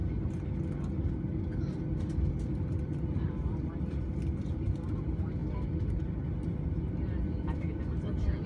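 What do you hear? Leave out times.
Cabin noise of a Boeing 737-900 taxiing: a steady rumble from its CFM56 turbofan engines at low taxi power.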